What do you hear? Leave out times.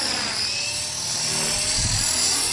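Blade CP Pro RC helicopter with a Feigao brushless motor flying at a distance. Its high whine of motor and rotor rises and falls in pitch as it manoeuvres.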